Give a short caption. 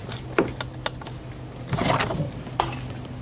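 Scattered clicks, taps and plastic clatter of hands reconnecting the mass airflow sensor plug and the pressure differential sensor hoses in a car's engine bay.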